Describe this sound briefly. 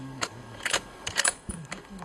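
Handling noise at a shooting bench.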